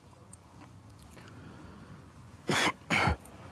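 A person coughing twice, loudly and close to the microphone, about half a second apart near the end.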